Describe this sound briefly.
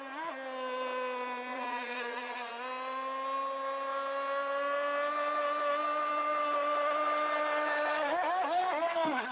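Radio-controlled racing hot rod boat running flat out, its motor giving a steady high-pitched note.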